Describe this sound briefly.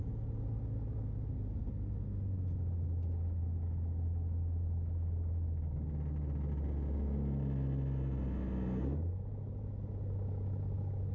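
Rotax 582 two-stroke engine and propeller of an X-Air microlight running at taxi power.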